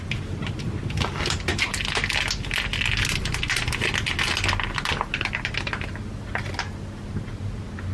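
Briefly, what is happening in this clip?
Thin plastic food pouch crinkling and crackling as it is handled and squeezed.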